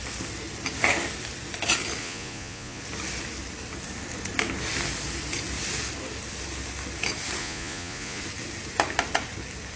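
Vegetables sizzling in oil in an earthenware clay pot as they are stirred with a spoon, the spoon clicking and scraping against the pot now and then, three quick clicks near the end.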